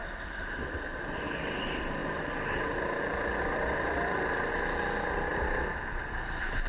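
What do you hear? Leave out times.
Go-kart engine heard from onboard while driving, repeatedly rising in pitch as it accelerates and falling back as the throttle lifts, over a steady high-pitched hum.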